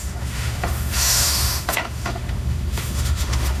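Latex balloons being handled, with a short rush of air about a second in and a single click just after it, over a low steady hum.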